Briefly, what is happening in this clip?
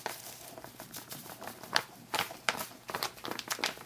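Egg and milk being beaten fast in a plastic mixing bowl with a whisk.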